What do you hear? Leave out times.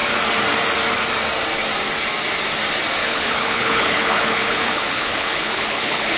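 A click.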